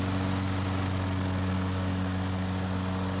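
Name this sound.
lawn mower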